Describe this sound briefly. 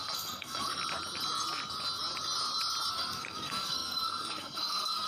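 Bells on a team of draft horses' harness jingling steadily as the horses walk, with a dense patter of small clinks and hoof falls throughout.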